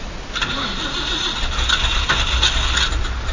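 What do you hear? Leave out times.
1979 Ford Bronco's V8 being cranked by its starter on a cold start.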